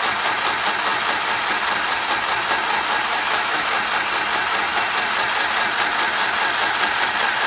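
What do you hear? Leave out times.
Battery-powered mini sewing machine running steadily at one speed as it stitches through two layers of 1000-denier Cordura.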